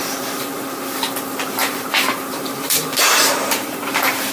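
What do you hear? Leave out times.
A scattered run of clicks, knocks and a brief scrape from handling a toy BB sniper rifle and its detachable parts, with a steady faint hum beneath.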